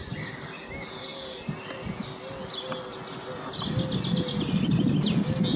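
Small songbirds chirping and twittering in quick short notes, with a low wind rumble on the microphone that grows louder about three and a half seconds in.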